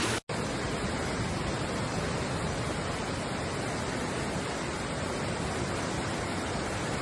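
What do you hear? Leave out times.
Floodwater rushing in a torrent along a street, a steady, heavy rush of water.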